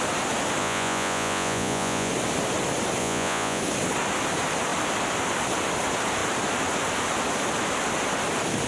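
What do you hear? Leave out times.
Steady wind rush buffeting a motorcycle-mounted camera's microphone while riding at speed, an even hiss with no distinct engine note.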